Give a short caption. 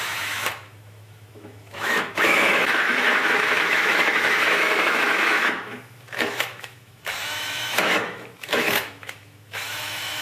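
Makita 18V cordless drill with a twist bit drilling into steel.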